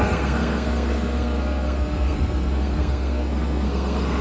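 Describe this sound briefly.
Diesel engine of a JCB 85Z-2 midi excavator idling steadily.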